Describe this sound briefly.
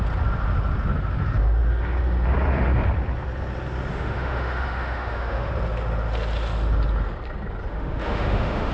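Ford Ranger ute driving along a dirt bush track, picked up by a camera mounted on the outside of the vehicle: a steady low rumble of engine, tyres on gravel and wind.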